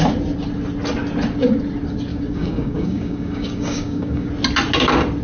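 Cookware handled on an electric stovetop: a click at the start and a short cluster of knocks about five seconds in, over a steady low hum.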